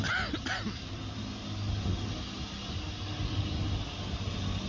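An engine running steadily with a low hum. A short, sharper sound with a gliding pitch comes about a quarter-second in.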